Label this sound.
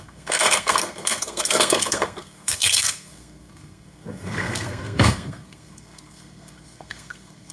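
kitchen utensils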